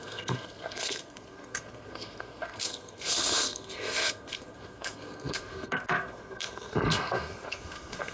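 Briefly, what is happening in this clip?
Close-miked eating of cold spicy bibim-myeon noodles.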